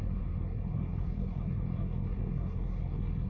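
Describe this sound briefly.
Ford Focus RS's 2.3-litre turbocharged four-cylinder EcoBoost engine idling steadily at about 1000 rpm, heard from inside the cabin. The engine is already warm from its block heater, coolant around 42 °C, so it settles straight into a normal warm idle.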